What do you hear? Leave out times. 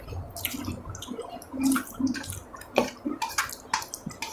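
Close-miked eating of sabudana khichdi (sago pearls, potato and peanuts) with curd: wet chewing with many irregular sticky mouth clicks and smacks, and the soft squish of fingers working the food.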